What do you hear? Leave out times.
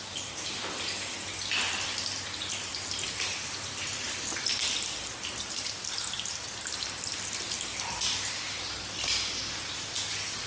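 Water leaking into a flooded stairwell, dripping and splashing onto the stair treads.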